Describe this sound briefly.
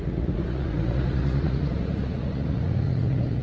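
A motor vehicle's engine running close by, with a low, shifting engine note.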